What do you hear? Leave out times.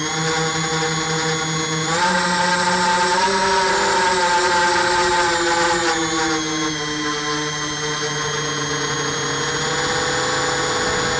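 Small drone's electric motors and propellers whining steadily, the pitch of the whine rising and falling with the throttle.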